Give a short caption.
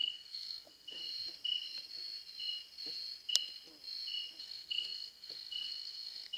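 Night insects calling, crickets.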